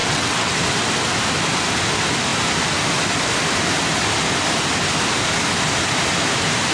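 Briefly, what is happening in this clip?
Waterfall.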